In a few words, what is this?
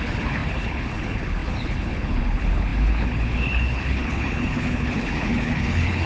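background noise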